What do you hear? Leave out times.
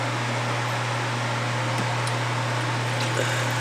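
Steady low hum with an even hiss, like a fan running.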